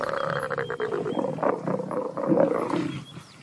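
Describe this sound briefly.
A pair of leopards mating, growling in repeated low rumbles.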